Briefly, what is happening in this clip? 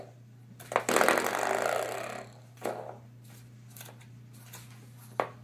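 Spring door stopper twanging again and again as a puppy swats and bites it. There are about half a dozen long, fading twangs and many short clicks and taps between them.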